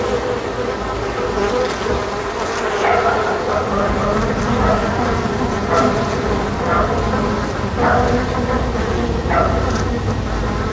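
Honeybees buzzing at the hive entrance: a steady hum from the bees clustered there, with a bee flying close past about five times, each a brief louder buzz.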